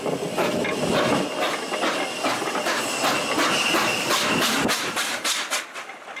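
Hunslet Austerity 0-6-0 saddle tank steam locomotive pulling away, its exhaust beats quickening as it gathers speed, with steam hiss, then fading as it draws away near the end.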